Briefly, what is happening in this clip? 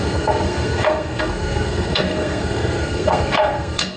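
Scattered light metallic clicks and taps as a hand handles and turns a barbed turbo oil drain fitting threaded into a steel return bung on the engine block, over a steady hiss.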